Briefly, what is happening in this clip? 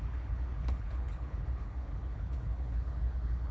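CSX diesel-electric locomotive engine idling with a steady low rumble, with a few faint clicks.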